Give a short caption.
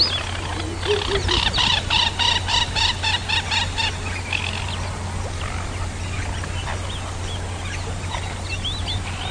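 Wetland birds calling.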